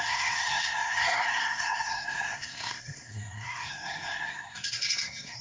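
A long crowing call from a fowl lasting about two seconds, with another call starting near the end.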